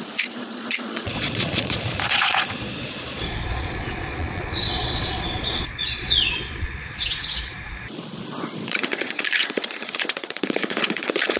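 Sharp clicks and crunches of lump charcoal being crushed with a stone. Then birds chirping and trilling over a low outdoor rumble, followed by a burst of dry rustling and crackling as plant material is handled.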